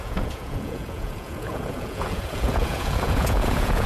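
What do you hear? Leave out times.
Motorcycle being ridden along a road, its engine running under wind noise buffeting the microphone.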